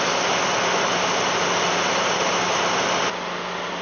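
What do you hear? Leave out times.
Steady running of fire trucks' engines, an even rumble with a constant low hum.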